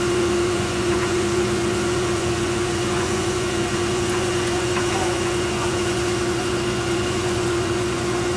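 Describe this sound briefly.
An engine idling steadily: a constant drone with a fixed hum note that does not change.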